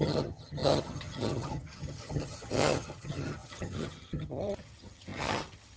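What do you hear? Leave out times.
Sow grunting in short, irregular low grunts while farrowing.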